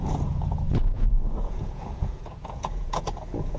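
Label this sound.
car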